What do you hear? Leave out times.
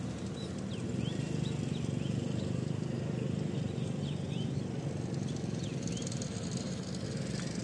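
Steady low rumble of distant vehicles, with many short bird chirps over it.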